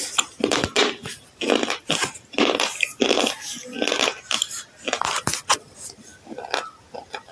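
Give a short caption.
Slate pencil being bitten and chewed close to the microphone: sharp dry crunches.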